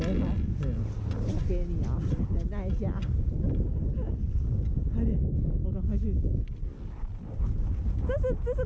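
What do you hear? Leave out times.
Wind buffeting an action camera's microphone: a steady low rumble, with voices talking in a few short stretches over it.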